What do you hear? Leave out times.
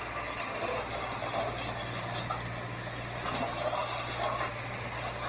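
Caterpillar D3C bulldozer's Cat 3046 six-cylinder diesel running steadily.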